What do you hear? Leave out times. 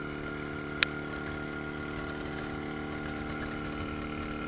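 Steady engine drone and tyre and road noise heard from inside a car moving at speed beside another car.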